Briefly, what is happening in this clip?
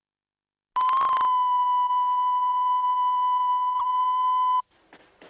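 Steady 1 kHz line-up test tone recorded with colour bars on a videotape.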